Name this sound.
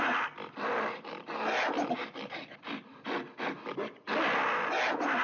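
gorilla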